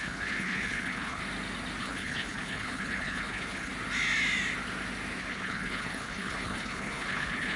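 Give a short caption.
Birds singing and calling in the trees, with crows cawing.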